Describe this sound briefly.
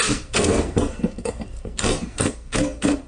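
Cordless DeWalt impact driver hammering a screw into a drywall anchor, run in quick short bursts of rapid impacts.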